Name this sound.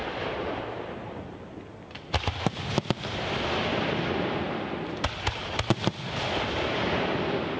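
fireworks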